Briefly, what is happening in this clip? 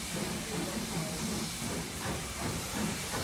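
Loud steady hiss of steam from the open cylinder drain cocks of double-headed steam locomotives, led by saddle tank 51456, as they start away.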